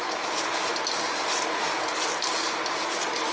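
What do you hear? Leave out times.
Fingers mixing a moist spice marinade in a ceramic bowl.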